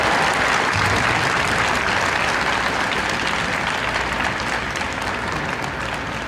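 Applause from a small audience in the stands, a haze of many hand claps that slowly dies away.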